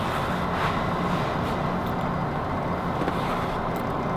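Steady background noise like distant road traffic, with a few faint rustles as a needle and thread are drawn through the wool cloth in hand stitching.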